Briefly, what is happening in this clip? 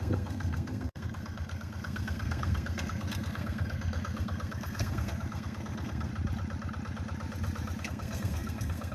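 Engine of a two-wheel walk-behind hand tractor running steadily under load with an even, rapid beat, as it pulls a comb harrow through flooded rice-paddy mud to smooth freshly ploughed soil.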